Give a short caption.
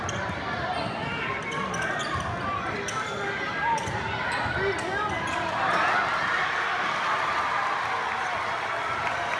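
Basketball crowd shouting and cheering, with a basketball being dribbled on a hardwood court.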